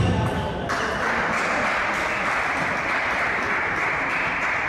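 Spectators applauding a won point in a table tennis hall: steady clapping that starts about a second in and continues without a break.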